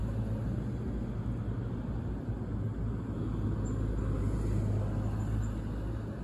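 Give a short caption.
Steady low rumble of a motor vehicle's engine.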